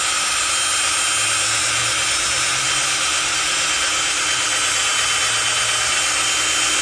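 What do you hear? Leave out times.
Handheld electric drill running steadily at one even speed, a small pilot bit boring into the broken 8 mm exhaust stud at the exhaust port of a VW 1600 dual-port engine.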